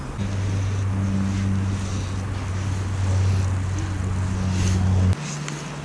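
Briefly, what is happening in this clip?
Wind rumble on the microphone.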